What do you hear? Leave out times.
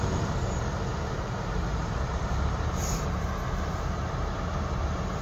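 Heavy diesel engines of a Caterpillar 773F haul truck and a wheel loader running steadily at idle, a constant low drone.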